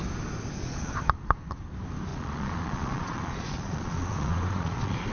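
Steady high-pitched chirring of insects, cicadas or crickets, outdoors. About a second in it drops away abruptly at a cut, with a few sharp clicks, then carries on more faintly.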